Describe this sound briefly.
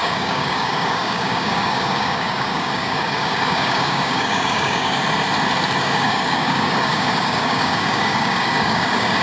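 New Holland CX 7.90 combine harvester threshing maize with an eight-row Dominoni corn header: a loud, steady machine noise with a high whine.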